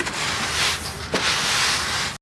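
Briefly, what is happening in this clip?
Dry rustling and scraping noise in uneven swells.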